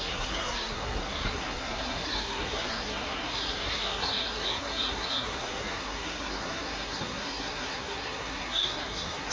Morning forest near river and train 2
Sound of spring morning in forest. Birds are singing. A river flows nearby and a train runs in distance.